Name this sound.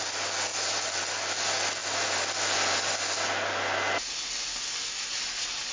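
welding arc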